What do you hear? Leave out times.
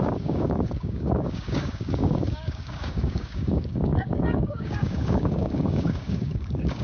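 Wind noise on the microphone, with splashing from a swimmer kicking through lake water.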